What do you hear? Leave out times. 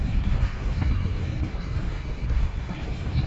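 Rural outdoor ambience.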